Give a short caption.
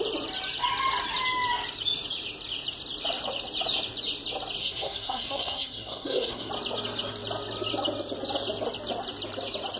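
A free-range hen clucking softly and intermittently while her chicks peep constantly around her.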